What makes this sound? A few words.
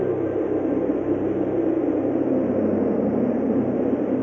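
wind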